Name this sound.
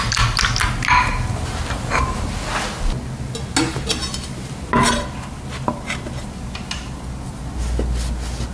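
whisk and knife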